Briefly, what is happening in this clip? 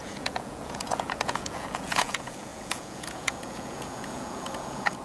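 Handling noise from a handheld camera.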